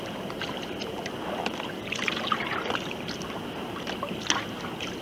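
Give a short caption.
Kayak paddling with a Greenland paddle: irregular splashes and drips of water off the blade on each stroke.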